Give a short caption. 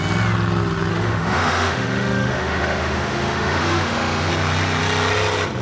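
Monster truck engine revving as the truck drives a freestyle course, its pitch rising and falling as the throttle opens and eases.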